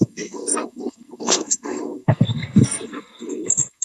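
A pigeon cooing in several short low bouts with pauses between them, heard over a phone-call line.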